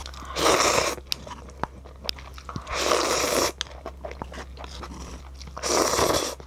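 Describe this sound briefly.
Close-up eating of mala jjajang instant noodles.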